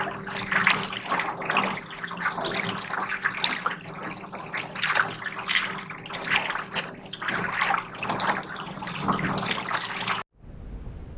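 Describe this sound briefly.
Water splashing and lapping against the hull of a small aluminium boat, with a faint steady hum underneath.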